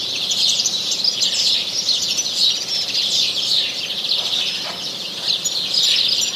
Urbanização Vila de Alva, Cantanhede, Portugal - Dawn Chorus, Cantanhede
Dawn chorus in Cantanhede, Portugal.
Coimbra, Portugal